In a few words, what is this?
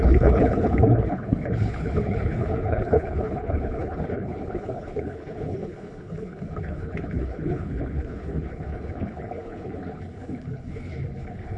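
scuba bubbles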